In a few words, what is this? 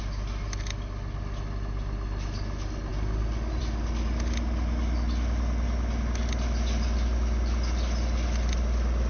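diesel locomotive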